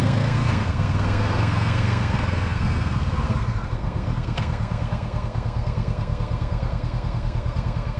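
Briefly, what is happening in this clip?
Honda CB500X's parallel-twin engine running as the motorcycle rides slowly.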